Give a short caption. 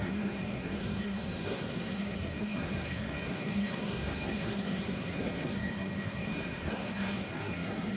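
Loaded covered hopper cars of a freight grain train rolling past at speed: a steady, unbroken rumble and clatter of steel wheels on rail, with a thin high tone held over it.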